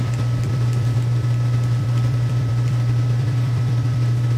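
A steady, unchanging low hum with faint higher whining tones above it, like building ventilation or electrical hum.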